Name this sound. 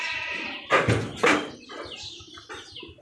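animal call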